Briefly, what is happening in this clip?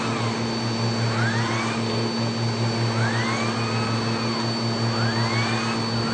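Bissell PowerForce upright vacuum cleaner running through its hose and handheld brush tool on upholstery: a steady motor hum and whine.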